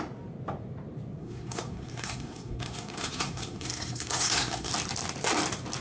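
Clear plastic card sleeve crinkling as a trading card is handled and slid into it. Scattered crackles thicken into a dense run of crinkling in the second half.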